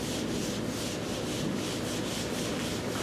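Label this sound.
whiteboard eraser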